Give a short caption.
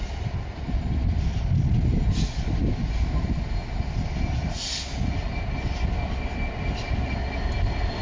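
GB Railfreight Class 66 diesel locomotive, with its EMD two-stroke V12 engine, passing through a station hauling loaded hopper wagons.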